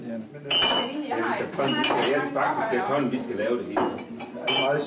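Crockery clinking in a staff room: cups, a glass and coffee thermoses knocking against each other and the table, with a handful of sharp ringing clinks. Low talk runs underneath.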